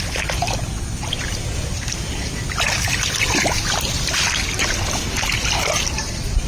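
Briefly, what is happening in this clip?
Shallow muddy water splashing and sloshing as hands grab at fish, in irregular bursts.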